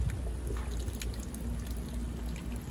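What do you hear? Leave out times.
A duck dabbling its bill in a shallow tub of water: a steady run of small splashes, slurps and dribbling water.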